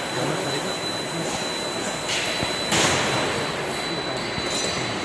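Pet biscuit production line running: steady mechanical noise from the rotary cutting drum and conveyor belt, with a thin, steady high whine. A brief, louder hiss comes about three seconds in.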